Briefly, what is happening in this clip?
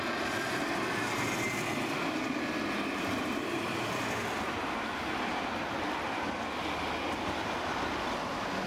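Alstom Citadis light-rail tram running along street track, a steady rolling hum with a faint motor whine, mixed with road traffic.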